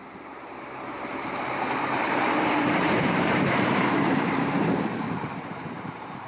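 Class 170 Turbostar diesel multiple unit passing by: its rush swells to a peak about three seconds in, with a low steady tone at the loudest, then fades and cuts off suddenly near the end.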